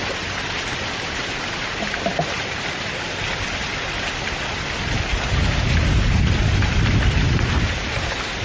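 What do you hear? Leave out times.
Steady rush of a small waterfall, with sharp clicks and crackles from a plastic bottle and a soft water bag as water is squeezed through a filter into the bottle.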